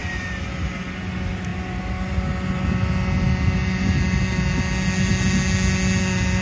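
Distant nitro engine of a radio-controlled speedboat buzzing at a steady pitch, growing louder about two and a half seconds in.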